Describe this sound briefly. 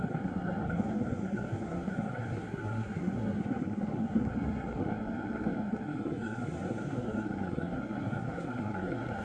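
Underwater ambience picked up by a dive camera in its housing.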